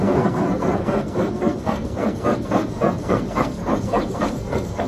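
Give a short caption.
High-pressure water jets of a HydroSpray Rainmaker touch-free car wash beating on the car's roof and windows, heard from inside the cabin.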